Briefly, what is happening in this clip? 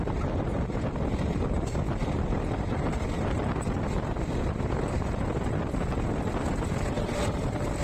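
Wind buffeting the microphone, held outside a moving passenger train, over the steady running noise of the coaches on the track, with scattered faint clicks.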